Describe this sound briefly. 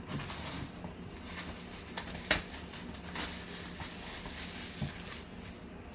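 A small cardboard box handled and worked open by hand.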